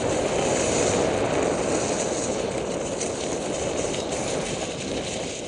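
Mountain bike rolling quickly down a forest singletrack: the tyres crunch over dry leaf litter, mixed with wind rushing over the on-board camera microphone. The noise is steady and eases off near the end.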